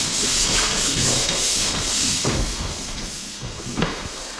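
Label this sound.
pole sander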